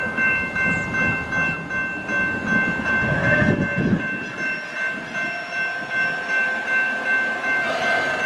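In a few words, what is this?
train horn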